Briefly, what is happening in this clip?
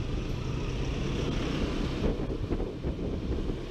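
Honda ADV 150 scooter's single-cylinder engine running under way, with heavy wind and road noise on the rider's microphone, steady throughout.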